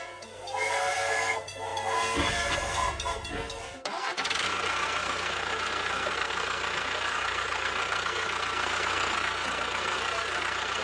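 Pitched, whistle-like tones for about four seconds, then, starting suddenly, the steady running sound of the toy tractor's small motor or engine, holding an even level.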